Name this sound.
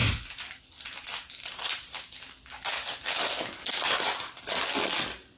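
card pack wrapper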